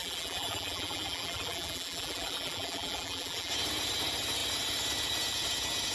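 Dongfeng single-cylinder diesel engine on an asphalt road saw running steadily under load while the blade cuts asphalt: a fast, even engine pulse under a steady high grinding hiss from the blade.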